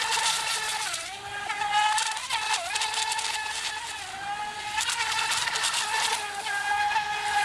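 Radio-controlled ECO 2008 boat's motor running flat out: a steady high-pitched whine that dips briefly in pitch a couple of times, over a rushing hiss.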